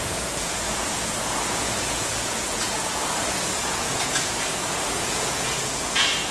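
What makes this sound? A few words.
rowing machine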